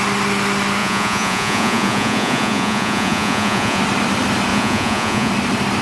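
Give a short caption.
Diesel engine of a 2002 Sterling LT8500 rear-loader garbage truck running at steady raised revs, driving the body's hydraulics as the tailgate is lowered.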